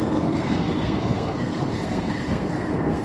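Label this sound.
wind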